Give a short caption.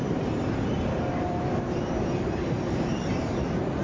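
Steady, continuous roar of road traffic from a busy street below, with a few faint high whistles briefly above it.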